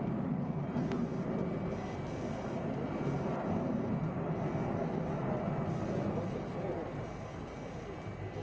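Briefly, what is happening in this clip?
Four Rolls-Royce Trent 500 turbofans of an Airbus A340-600 flying past overhead.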